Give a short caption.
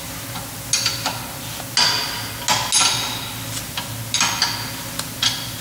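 Irregular sharp metallic clicks and clinks of wrenches working the guide-pin bolts of a rear brake caliper, some in quick clusters, several with a short ring.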